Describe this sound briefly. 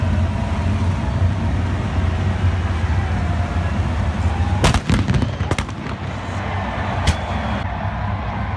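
Many 410 sprint car engines running together in a steady low rumble.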